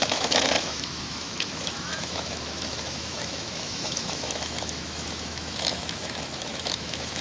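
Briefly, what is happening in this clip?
Wet-street ambience: a steady low traffic rumble under an even hiss.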